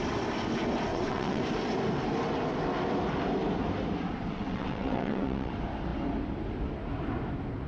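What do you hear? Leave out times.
Jet engines at take-off power.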